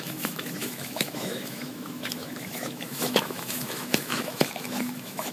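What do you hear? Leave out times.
A dog licking a person's face close to the microphone: soft, wet mouth clicks and smacks come irregularly throughout.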